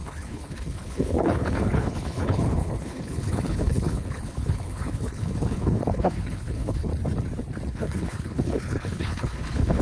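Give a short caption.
Wind buffeting the microphone of a camera carried by a skier moving downhill, a steady loud rumble, with the hiss and scrape of skis sliding over groomed snow.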